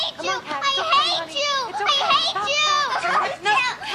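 A young child's high voice babbling without clear words, in short runs that rise and fall in pitch.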